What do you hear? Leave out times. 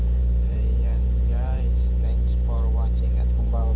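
A loud, steady low mechanical hum that does not change.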